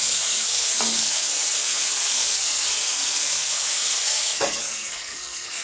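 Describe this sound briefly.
Bathtub faucet turned on and water running hard into the tub.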